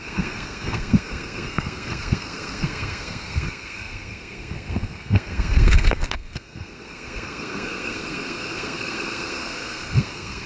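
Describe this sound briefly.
Ocean surf washing on a beach as a steady hiss.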